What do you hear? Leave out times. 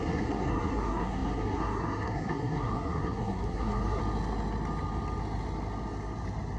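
Heavy diesel construction machinery running.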